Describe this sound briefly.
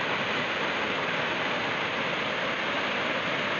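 Waterfall pouring over rock ledges into a pool: a steady, unbroken rush of falling water.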